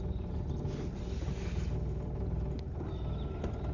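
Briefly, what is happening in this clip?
Small outboard motor running steadily at trolling speed, a constant low hum and rumble, with a few light knocks from the boat.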